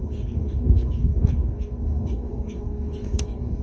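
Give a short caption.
Steady electrical hum with scattered faint crackling ticks while a wire splice is soldered with a pistol-grip soldering gun, and a few sharper clicks.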